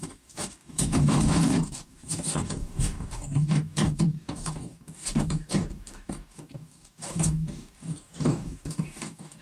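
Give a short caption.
Hand tool prying and scraping at the edge of a boat's galley floor panel. Irregular knocks, clicks and scrapes follow one another, with short creaking spells in between.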